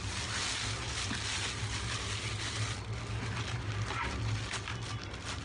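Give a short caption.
Plastic packaging being handled and rustled, with scattered crinkles and a few sharp clicks.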